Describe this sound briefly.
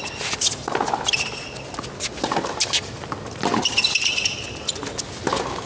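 Tennis rally on a hard court.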